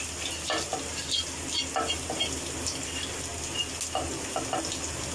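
Ground spices frying in hot oil in a wok, a steady soft sizzle, with a plastic spoon scraping and tapping against a plate several times as the powder is pushed into the pan.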